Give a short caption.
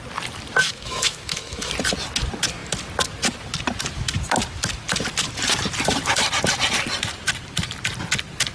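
Meat cleaver chopping a raw duck carcass, bones included, on a wooden chopping block.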